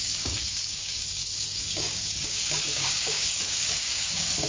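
Chopped garlic and onion sizzling steadily in hot oil in a wok, with a spatula stirring them and making a few light scrapes.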